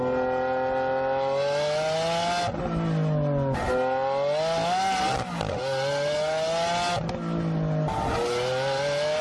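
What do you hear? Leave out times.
Lamborghini engine running hard under acceleration, heard from inside the cabin. Its pitch rises and falls, with several abrupt drops.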